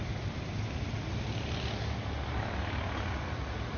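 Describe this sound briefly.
Water fountain jets rushing and splashing down into the basin in a steady, even noise, over a constant low rumble.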